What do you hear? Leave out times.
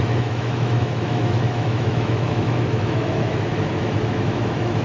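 Steady drone of farm machinery at work.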